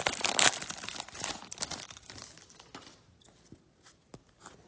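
Foil wrapper of a Panini Donruss baseball card pack crinkling and tearing as it is ripped open and the cards are pulled out. Loudest in the first two seconds, then fading to a few faint taps.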